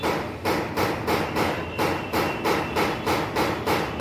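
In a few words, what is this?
knocking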